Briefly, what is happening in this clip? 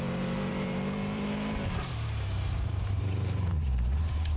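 Subaru Forester's turbocharged EJ20K flat-four revving hard while ploughing through deep snow.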